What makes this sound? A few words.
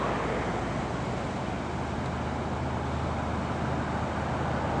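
car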